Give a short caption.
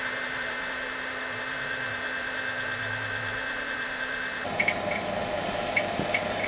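Small electric vacuum pump running with a steady hum, drawing gas through the rig's lines.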